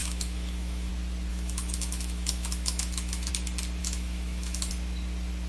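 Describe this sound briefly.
Computer keyboard typing in quick runs of keystrokes separated by short pauses, faint, over a steady low electrical hum.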